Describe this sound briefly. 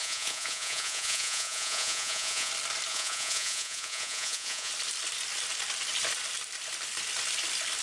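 Slices of extra-firm tofu sizzling steadily in hot oil in a stainless steel frying pan as more slices are laid in one after another.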